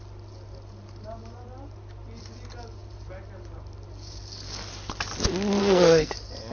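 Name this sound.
handling noise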